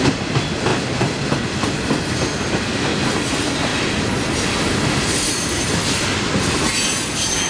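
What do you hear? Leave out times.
Freight cars of a long manifest train rolling past close by: a steady rumble and clatter of steel wheels on the rails. Short high squeals from the wheels come a few times.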